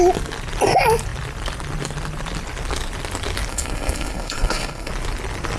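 Two short cries from a nearby animal: a loud one falling in pitch at the start, then a shorter one about a second later. A single sharp click comes near the end, over faint rain.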